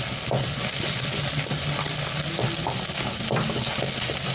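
An egg frying in ghee with vegetables in a pan, sizzling steadily, while a wooden spatula stirs and scrambles it with scattered light knocks and scrapes against the pan.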